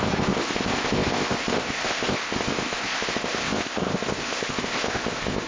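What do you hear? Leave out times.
Fireworks display in a dense, continuous barrage.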